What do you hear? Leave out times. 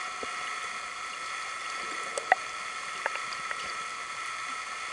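Underwater sound: a steady high hum with a few short bursts of bubbling, crackling noise.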